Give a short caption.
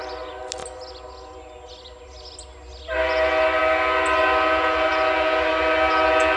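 An Amtrak locomotive's Nathan K5LA five-chime air horn sounds a chord in a string of long blasts broken by short gaps.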